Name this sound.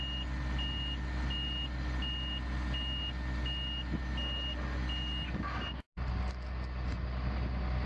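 truck backup alarm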